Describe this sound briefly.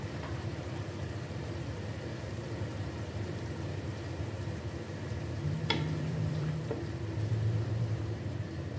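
Chicken pieces sizzling steadily in a pot of cooking liquid on a gas stove, stirred with a wooden spoon.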